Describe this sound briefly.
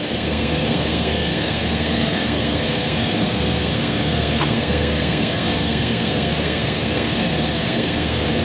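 Steady hissing noise.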